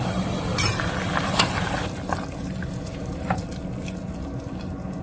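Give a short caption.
Water boiling in a stainless steel pot, with a few sharp clinks of a metal slotted spoon against the pot as boiled cauliflower florets are scooped out.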